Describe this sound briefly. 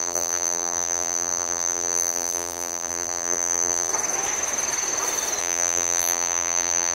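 Insect trilling on one steady high-pitched note, over faint even background noise.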